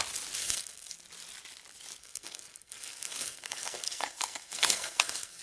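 Plastic shopping bag rustling and crinkling as items are handled and pulled out of it, in irregular rustles that grow louder about four seconds in.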